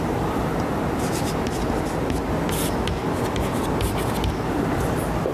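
Chalk writing on a blackboard: irregular short scratches and taps of the chalk stroke by stroke, over a steady low background noise.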